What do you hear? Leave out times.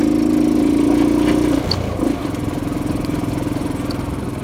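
Motor scooter engine running steadily while riding a rough dirt track.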